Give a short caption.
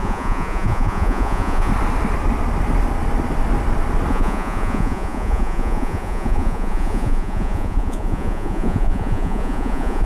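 Wind rushing over the helmet microphone on a moving Hero Xpulse 200 single-cylinder motorcycle, with engine and road noise underneath. The sound is steady and loud, with a deep rumble.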